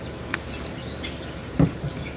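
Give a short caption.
Small birds chirping and twittering on and off throughout, over steady outdoor background noise.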